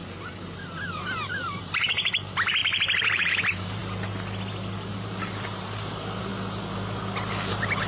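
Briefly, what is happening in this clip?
A flock of small birds calling. Short chirps and whistles come first.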